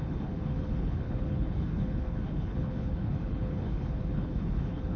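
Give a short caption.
Steady low rumble of a car driving, heard from inside the cabin, with a faint steady hum above it and no change in speed.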